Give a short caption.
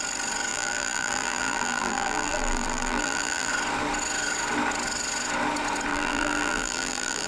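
Wood lathe running while a hand-held turning tool cuts into the face of a spinning wooden disc: a steady scraping hiss over the lathe's even whine.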